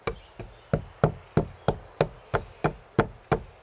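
Stone pestle pounding black peppercorns in a stone mortar: a steady run of short, sharp knocks, about three a second, as the peppercorns are crushed.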